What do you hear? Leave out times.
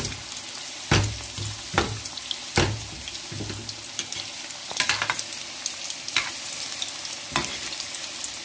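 Breaded potato cheese balls deep-frying in hot oil in a wok: a steady sizzle.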